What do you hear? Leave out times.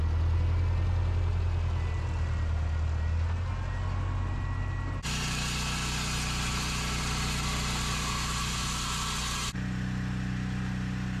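An old farm tractor engine running steadily.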